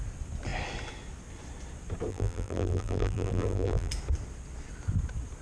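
Helmet-mounted camera picking up a climber's movement on rock: low rumble and rustling, scuffing strokes for a couple of seconds, and one sharp knock about three and a half seconds in.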